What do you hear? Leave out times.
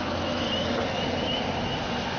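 Thunderstorm ambience outdoors: a steady hiss of wind and rain.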